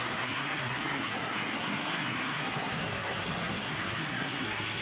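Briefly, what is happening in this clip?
Steady hum of road traffic: cars moving slowly through a busy car park.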